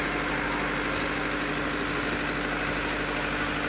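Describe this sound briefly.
A steady mechanical drone of a running motor, with a constant low hum.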